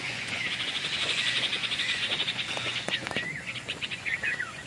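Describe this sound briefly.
Birds chirping and chattering in a dense, steady chorus of rapid high calls, with a few sharp clicks.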